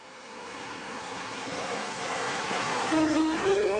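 Man-made waterfall splashing into a pool: a steady rush of falling water that grows louder. About three seconds in, a low hooting call starts and steps up in pitch a couple of times.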